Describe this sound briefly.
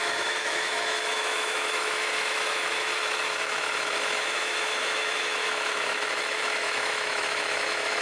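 DeWalt 60V brushless battery chainsaw cutting through a log.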